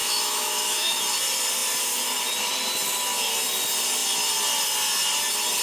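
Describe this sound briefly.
Jet CTAS-10 cabinet table saw's 3-horsepower motor and three-V-belt drive running, heard from inside the saw's cabinet, while a board is cut on the blade.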